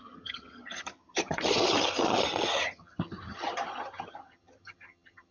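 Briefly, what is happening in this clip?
A man eating noodles with chopsticks: many small wet chewing and smacking sounds and clicks.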